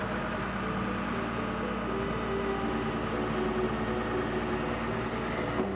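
Motor grader's diesel engine running steadily.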